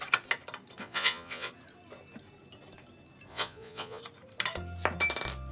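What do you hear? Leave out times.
Metal scraping and clattering as a metal bar is worked inside the cut-open steel shell of an air-conditioner compressor.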